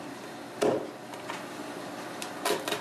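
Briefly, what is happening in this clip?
Kitchen knife cutting through snow crab shell and knocking down onto a wooden cutting board.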